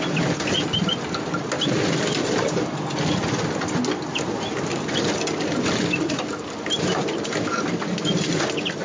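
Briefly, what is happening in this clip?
British bullfinches fluttering and hopping on and off a hand while feeding, with short, soft, faint calls and small clicks scattered throughout. A faint steady low hum runs underneath.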